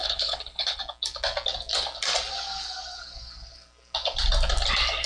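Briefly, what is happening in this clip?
Typing on a computer keyboard: a run of quick, irregular key clicks.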